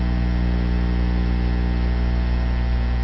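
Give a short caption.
Steady electrical mains hum, a low drone with a stack of higher steady tones above it and faint hiss, with nothing else happening.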